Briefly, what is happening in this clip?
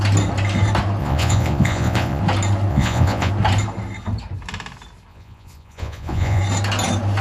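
Miele WS 5405 front-loading washing machine tumbling its drum in the Cottons 20 main wash: a steady motor hum under a constant clatter of knocks and clinks from the load of a jacket and trainers.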